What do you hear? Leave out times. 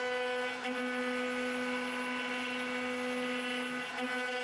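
Spindle motors of a CNC wood router with a rotary axis, cutting while they carve turned wooden balusters.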